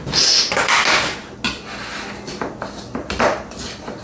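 A short splash of milk poured from a plastic gallon jug into a plastic mixing bowl, then sharp knocks as the jug is set down on the counter about half a second in. After that, hands squish and mix a stiff flour dough in the bowl, with scattered small clicks and another knock of the bowl on the counter.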